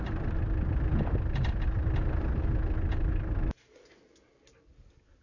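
Land Rover Defender driving on a dirt track: a loud, steady low rumble of engine and road noise, picked up from outside on the bonnet. About three seconds in it cuts off abruptly to a quiet background with a few faint clicks.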